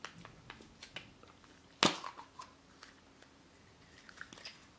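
Plastic Kinder Surprise capsule being handled and opened: scattered small clicks and rustles, with one sharp, louder snap a little over one and a half seconds in.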